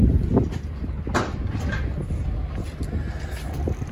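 Low, uneven rumble of wind buffeting the microphone, strongest at the start and easing off, with a couple of light knocks about half a second and one and a half seconds in.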